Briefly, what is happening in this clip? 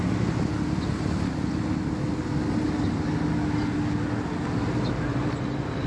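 Road traffic on a wet road: steady engine hum and tyre noise.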